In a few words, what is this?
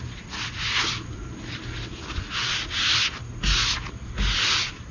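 cloth wiping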